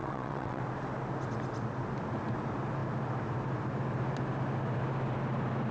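Class 66 diesel locomotive's two-stroke V12 engine running under load in a steady low hum as it approaches with a freight train, slowly growing louder.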